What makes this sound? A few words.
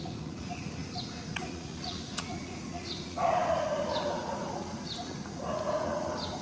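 animal chirping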